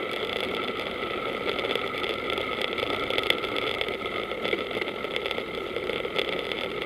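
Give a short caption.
Powerboat engine running steadily at idle, a constant mid-pitched hum.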